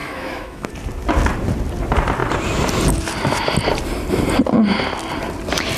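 Irregular rustling and soft knocks as a person lowers herself from sitting onto her back on a yoga mat.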